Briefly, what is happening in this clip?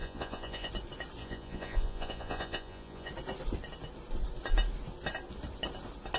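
A duck's bill tapping and scraping a plate as it scoops up peas: faint, irregular clicks and taps throughout.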